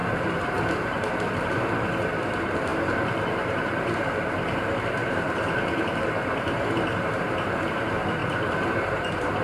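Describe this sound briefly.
Small metal lathe running steadily with its chuck spinning: a constant mechanical drone with a steady high tone.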